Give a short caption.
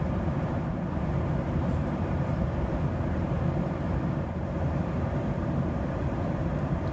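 Steady cabin noise heard from inside a Boeing 737-800 airliner.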